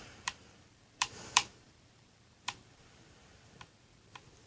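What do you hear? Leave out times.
Scattered sharp clicks, about fifteen in all.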